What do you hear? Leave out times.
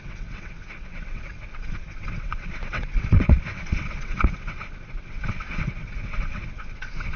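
Front-suspension mountain bike riding a bumpy dirt singletrack, heard from its handlebars: frequent knocks and rattles as the bike jolts over the ruts, over a steady rush of tyre and wind noise.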